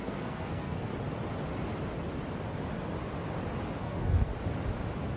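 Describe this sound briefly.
Steady rushing roar of the Háifoss and Granni waterfalls falling into the canyon, mixed with wind.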